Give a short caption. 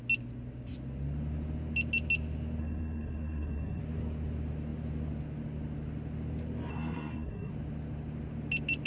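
Car engine running at low speed, heard from inside the cabin.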